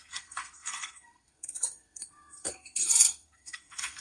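Sugar cubes handled in a small glass bowl with gloved fingers: scattered light clicks and rustles, with a louder one about three seconds in.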